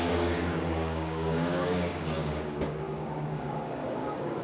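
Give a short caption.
Several speedway bikes racing around the track, their 500 cc single-cylinder methanol engines rising and falling in pitch as they accelerate down the straights and ease into the bends.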